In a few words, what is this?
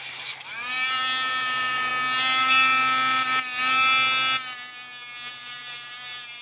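rotary tool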